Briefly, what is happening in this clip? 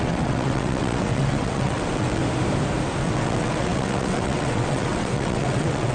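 Loud, steady din of a brewery bottling and canning line, conveyors and machinery running with a constant low hum underneath.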